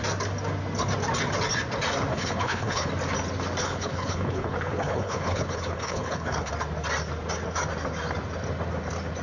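Excavator at work: its diesel engine running steadily under a dense stream of metallic clanks and rattles.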